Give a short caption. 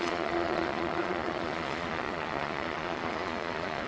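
Steady rush of waves and wind over open water.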